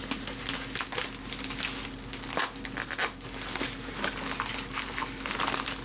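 Padded plastic bubble mailer crinkling and crackling as hands pull and tear at it to work a cardboard box out, with irregular sharp crackles, the loudest about two seconds in.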